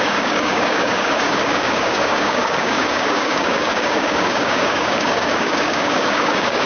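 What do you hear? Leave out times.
Small waterfall spilling over rocks into a pool, a steady splashing of running water.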